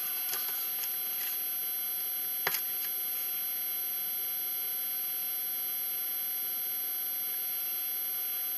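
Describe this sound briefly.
A steady electrical hum, with scattered clicks and clinks of a spoon against a mixing bowl as chocolate chip cookie dough is scooped and handled.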